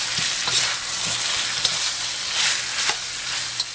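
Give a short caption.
Chicken pieces and garlic sizzling in hot oil in a wok, browning, while a metal spatula stirs them, scraping and clacking against the pan many times.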